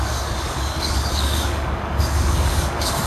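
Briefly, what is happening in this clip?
A 71-619KT tram approaching along the track: a steady low rumble.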